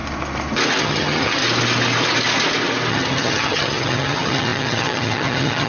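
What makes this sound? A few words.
wood shredder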